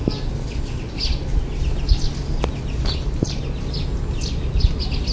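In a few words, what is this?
bird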